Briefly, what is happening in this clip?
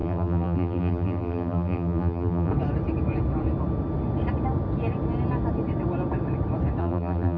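Cabin noise of a Boeing 737 MAX 8 in flight: the steady drone of its CFM LEAP-1B turbofan, with a steady hum and a higher held whine, heard from a seat beside the engine. Voices come and go over it.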